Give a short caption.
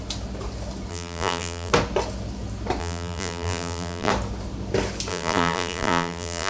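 A metal sheet pan knocking and clanking as raw beef short ribs are tossed and pressed in flour on it by hand: about nine irregular knocks.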